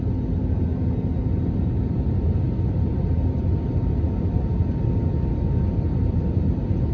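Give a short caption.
Steady engine and rushing-air noise inside a jet airliner's cabin on final approach.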